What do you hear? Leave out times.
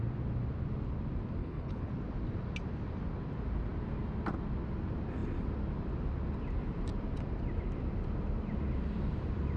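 Steady downtown street traffic: cars and buses running, with a few light clicks scattered through it.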